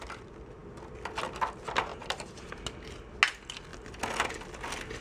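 Flaking rust scale and caked dirt on a Toyota Tundra's corroded frame rail, crumbling and breaking off under gloved fingers and falling in irregular crunches and small clicks, with one sharper snap about three and a half seconds in.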